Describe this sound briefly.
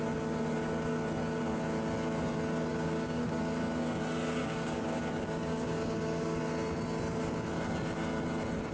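Snowmobile engine pulling away.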